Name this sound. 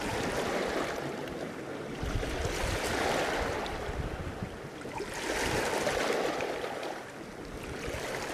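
ocean waves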